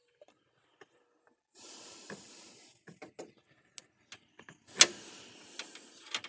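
Hot tip of a Harbor Freight plastic welding iron hissing and crackling faintly as it melts nylon zip-tie plastic into a cracked plastic radiator tank, in two short stretches. Scattered small clicks run through it, and there is one sharp knock about five seconds in.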